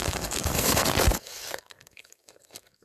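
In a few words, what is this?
handling noise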